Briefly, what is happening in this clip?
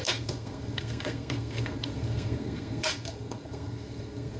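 Hands handling a paper card with ribbon and lace on a tabletop: a few soft, scattered clicks and rustles over a steady low hum.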